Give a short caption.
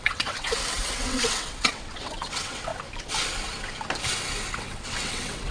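Water splashing and trickling in a quench trough as an axe head is rinsed by hand, with a few sharp clicks among the splashes.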